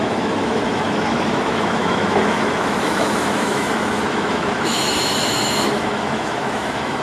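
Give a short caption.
KiHa 40 diesel railcar rolling in to stop at a platform. Its wheels clack over rail joints in pairs, and the rolling noise grows as it draws alongside. A thin steady wheel squeal comes in the later half as it slows.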